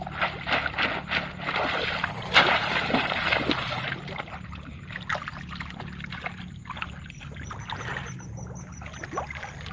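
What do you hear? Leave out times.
Shallow muddy water splashing and sloshing as someone wades and gropes with their hands.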